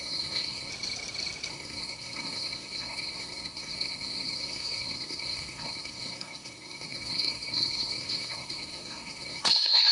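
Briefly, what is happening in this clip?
Steady shrill trilling of night insects in two high pitches.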